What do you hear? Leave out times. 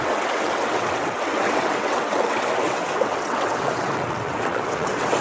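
Shallow river water rushing steadily over a rocky riffle.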